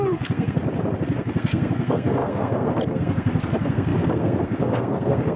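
Strong wind buffeting the microphone over the rush of a small boat running through rough, choppy sea, with a few sharp knocks.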